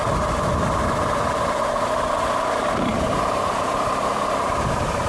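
BMW R1200GS boxer-twin motorcycle engine running steadily at low speed on a dirt track, heard faintly. There is one brief thump about two and a half seconds in.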